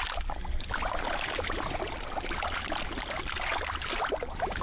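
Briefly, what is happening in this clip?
Muddy water sloshing and splashing in repeated irregular strokes, as when hands scoop and churn a shallow mud pool.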